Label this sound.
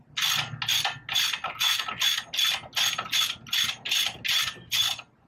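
ratchet wrench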